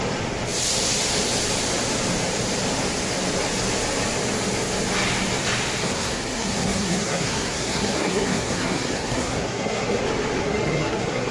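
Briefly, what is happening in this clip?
Steady factory-floor noise: a continuous mechanical hiss and rumble of workshop machinery.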